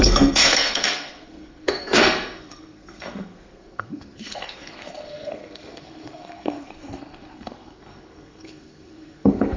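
Beer bottle being opened with a bottle opener: metal clinks and a pop with a fizzing crackle, then another sharp clink about one and a half seconds in. The beer is then poured into a stemmed glass as a quiet, continuous trickle, with a short clatter near the end.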